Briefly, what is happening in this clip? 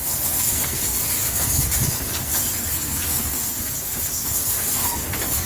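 A large bat colony squeaking inside a rock-crevice cave: a constant, dense chorus of many high-pitched squeaks.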